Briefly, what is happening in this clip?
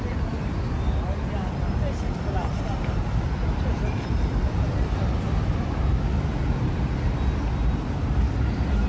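City street ambience: a steady rumble of road traffic with passers-by talking.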